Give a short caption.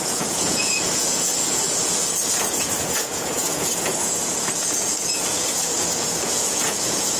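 Loud, steady metal machinery noise, with the rumble and grind of a rebar bending machine at work.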